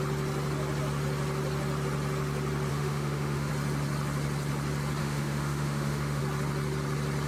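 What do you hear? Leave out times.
Boat's engine running steadily under way, heard from on board, with water rushing past the hull.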